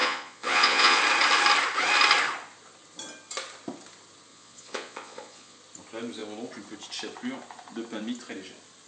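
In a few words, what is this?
hand blender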